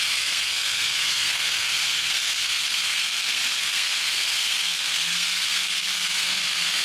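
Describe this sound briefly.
HO scale freight train running fast on a spiral of track: the wheels of many cars rolling on the rails make a steady, loud hiss.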